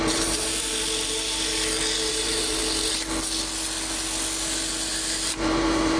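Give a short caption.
Sandpaper rubbing on a small wooden turning spinning on a lathe: a steady hiss over the lathe's running hum.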